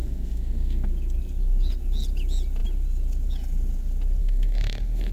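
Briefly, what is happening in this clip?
Low, steady rumble of the Chevrolet Cobalt's engine running, with a few faint high chirps and light clicks over it.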